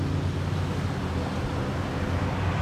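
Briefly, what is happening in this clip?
Steady road traffic noise with a low rumble from passing cars.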